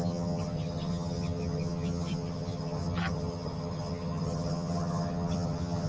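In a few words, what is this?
duckling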